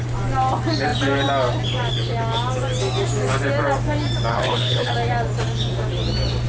Cra., Medellín, Antioquia, Colombia - Kiosco Comunicación Universidad de Medellín
Conversaciones en el kiosco de comunicación en un día soleado.
Sonido tónico: Personas conversando y pájaros cantando.
Señal sonora: Botella de vidrio, puerta de microondas.
Se grabó con una zoom H6, con micrófono XY.
Tatiana Flórez Ríos - Tatiana Martínez Ospino - Vanessa Zapata Zapata